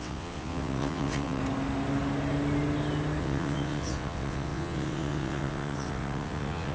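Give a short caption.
Birds calling around a pond.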